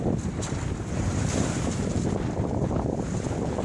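Steady wind noise buffeting the microphone, with water rushing along the hull of a sailboat heeled over in 20 to 22 knots of wind.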